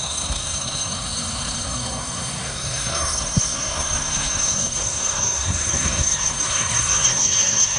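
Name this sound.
RC helicopter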